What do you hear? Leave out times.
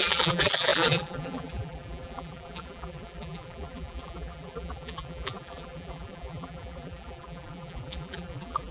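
Handling noise from a plastic liquid-filled keychain and its packaging.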